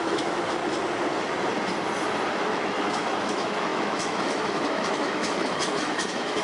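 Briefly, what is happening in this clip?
Stainless-steel São Paulo Metrô train passing close by, a loud steady rush of wheels on rail with a humming tone.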